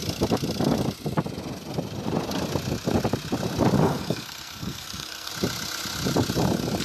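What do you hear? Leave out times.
Diesel farm tractor engines running while a front loader tips manure into a trailer.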